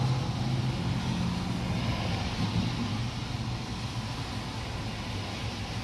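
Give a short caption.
Heavy rain hissing steadily on a wet road, with cars' tyres swishing through the standing water.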